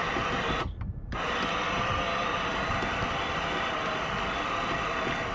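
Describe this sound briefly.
Anchor windlass at the bow hauling in the anchor chain.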